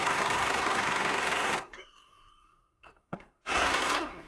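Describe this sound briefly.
Pneumatic impact wrench running on the leaf-spring nuts: a short burst.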